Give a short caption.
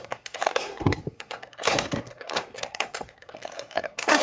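Nerf Modulus Tri-Strike blaster being primed and fired over and over: sharp plastic clacks of the priming slide and the snap of the spring-plunger shots.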